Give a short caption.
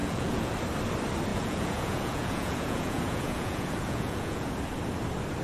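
Small ocean waves lapping against the shore.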